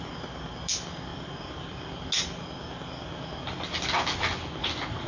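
Handling a small plastic MP3 player and its protective sticker film: two sharp plastic clicks a second and a half apart, then a short run of crackling as the peeled film is handled.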